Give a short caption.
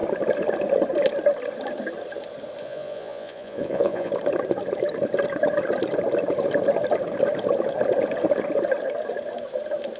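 A scuba diver's regulator breathing, heard underwater.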